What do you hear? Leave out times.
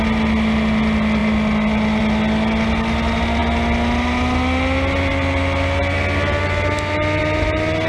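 Racing motorcycle engine at speed on track, heard close to the exhaust with steady wind rumble. The engine pitch holds.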